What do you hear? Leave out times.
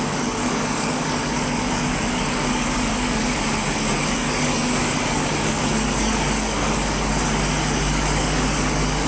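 WAG9 electric locomotive's onboard machinery giving a loud, steady hum and whir inside the cab, with a few fixed tones. It grows slightly louder.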